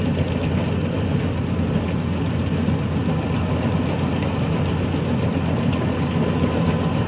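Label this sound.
combine harvester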